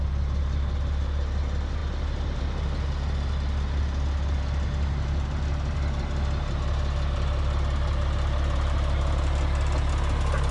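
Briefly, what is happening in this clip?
1999 GMC C6500 medium-duty truck's engine idling steadily with a low hum.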